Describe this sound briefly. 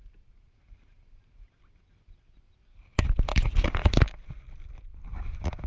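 Handling noise on a body-mounted camera: a few faint clicks.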